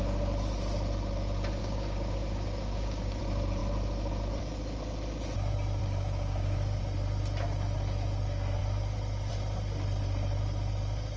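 Diesel engines of a JCB 3DX backhoe loader and farm tractors running steadily at close range, a deep continuous hum that shifts abruptly about halfway through.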